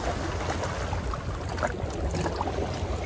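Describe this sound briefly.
Sea waves washing along the shore with wind rumbling on the microphone.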